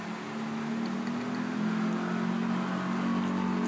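A steady low machine hum with a few pitched lines, growing slightly louder, with a few faint clicks near the end.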